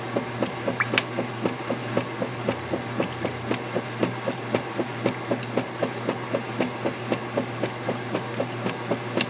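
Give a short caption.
KitchenAid direct-drive top-load washing machine agitating a load in water: its large finned agitator sloshing the wash in a quick, even rhythm over a steady motor hum, with a few sharp clicks.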